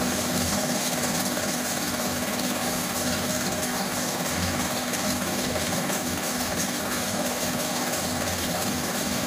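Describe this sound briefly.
Cine film projector running: a steady, fast mechanical clatter over a constant hum.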